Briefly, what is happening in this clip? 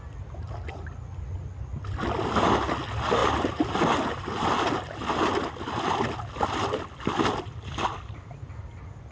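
Water being scooped with a steel bowl and flung out of a small mud pit.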